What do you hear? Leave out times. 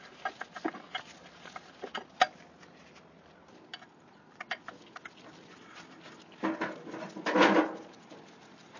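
Metal clinks, knocks and scraping as a wrench and a Model T cooling fan's hub and bracket are handled and unbolted on a workbench.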